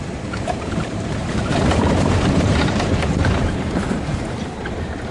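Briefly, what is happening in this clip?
Car cabin noise while driving on a rough dirt road: a steady rumble of the car and tyres.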